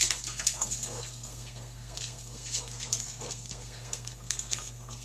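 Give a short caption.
A large husky-type dog playing with a worn soccer ball on a laminate floor.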